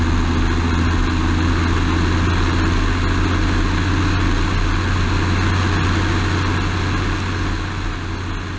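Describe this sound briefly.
John Deere 7530 Premium tractor's six-cylinder diesel running under way, heard close up over the bonnet.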